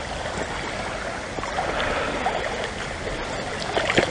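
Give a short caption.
Shallow river water flowing and rippling around a wader's legs, with a few short knocks and splashes as rocks are turned over by hand underwater.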